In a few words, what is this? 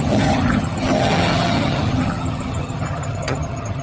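vehicle engine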